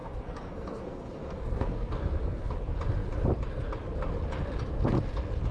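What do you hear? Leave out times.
Wind rumbling over the microphone and tyre noise from a single-speed bicycle rolling over cracked asphalt, with scattered clicks and rattles from the bike.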